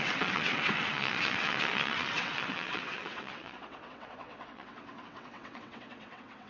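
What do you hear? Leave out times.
LNER A4 Pacific 60019 'Bittern', a three-cylinder steam locomotive, passing close at speed.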